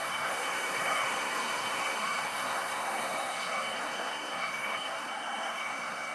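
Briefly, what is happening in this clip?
Face mill cutting across the metal base of a dividing-head tailstock on a vertical knee mill: a steady, squealing machining whine with high ringing tones.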